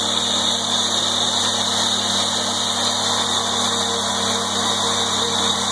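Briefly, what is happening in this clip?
Reverse osmosis plant's high-pressure pump running steadily: a constant mechanical hum with an even hiss above it.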